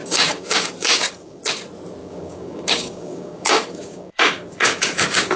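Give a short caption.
Knife chopping fresh cilantro and parsley on a wooden cutting board.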